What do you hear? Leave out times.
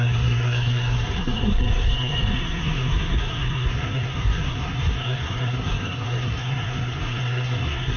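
Polaris Indy 500 LX wide-track snowmobile's two-stroke twin engine running steadily at low speed in low range while packing trail through deep fresh snow, with a few brief knocks along the way.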